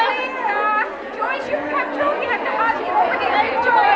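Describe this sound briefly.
A roomful of women chatting all at once: a steady hubbub of many overlapping voices with no single speaker standing out.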